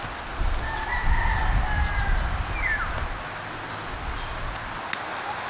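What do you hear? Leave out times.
Roosters crowing several times in the background over a steady high insect drone, with a few sharp clicks from a knife splitting a stick of kindling.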